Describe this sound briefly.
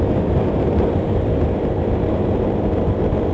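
Honda PCX 125 scooter's single-cylinder four-stroke engine running under way, heard from a microphone in the rider's front pocket.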